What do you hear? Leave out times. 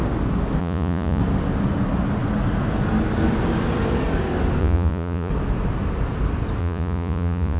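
City road traffic: cars passing close by, with a steady low rumble.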